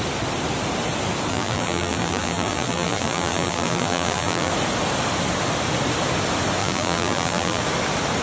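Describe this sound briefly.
Swollen mountain stream rushing in white water over rocks and small falls.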